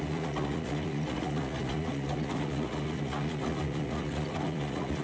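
Candy front-loading washing machine running a rinse: the drum-drive motor hums steadily as the drum turns, with water and suds sloshing and faint irregular clicks.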